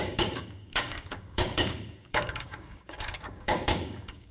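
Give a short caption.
Lug nuts being threaded and tightened onto a truck's wheel studs with a socket tool.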